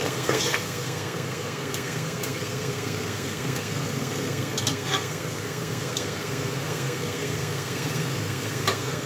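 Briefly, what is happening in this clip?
Tomato-and-onion masala sizzling and frying in oil in an aluminium pressure cooker, stirred with a perforated metal skimmer. Occasional clicks and scrapes of the metal skimmer against the pot.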